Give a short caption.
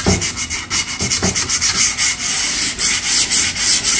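Hand-sanding a wooden axe handle with 80-grit sandpaper, scuffing up the wood: quick back-and-forth rubbing strokes.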